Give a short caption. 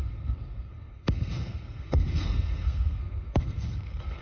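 Aerial fireworks shells bursting.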